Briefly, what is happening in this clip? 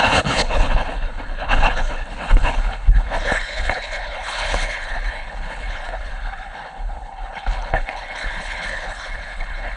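Wind buffeting the microphone and water washing along the hull of a sailing yacht under way.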